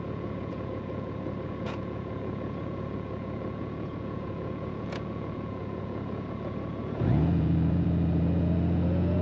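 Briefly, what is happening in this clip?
Honda Gold Wing motorcycle running on the road with steady engine and road noise.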